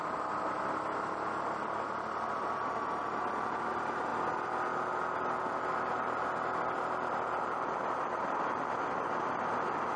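Motorcycle riding at road speed, heard from a bike-mounted camera: a steady engine hum mixed with wind rush. The engine's pitch rises gently and the sound gets a little louder about three and a half seconds in, as the bike picks up speed.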